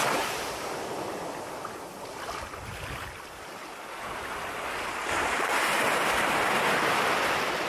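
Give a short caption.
Small ocean waves washing up a sandy beach.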